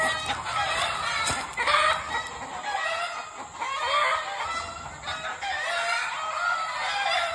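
Several chickens clucking and calling over one another.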